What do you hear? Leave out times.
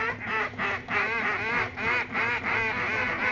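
A large flock of waterfowl calling all together, with dense overlapping duck quacks and Canada goose honks.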